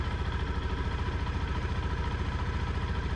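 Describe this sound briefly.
KTM 390 Adventure's single-cylinder engine idling with a steady, even low pulse, shortly after being started.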